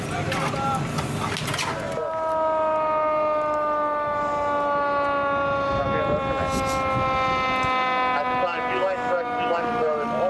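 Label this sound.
siren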